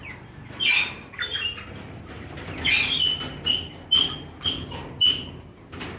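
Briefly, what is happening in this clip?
A flock of young broiler chickens peeping.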